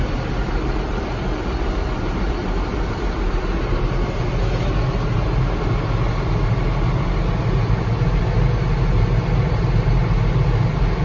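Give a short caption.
John Deere 6150R tractor's six-cylinder diesel engine running steadily, heard from inside the cab.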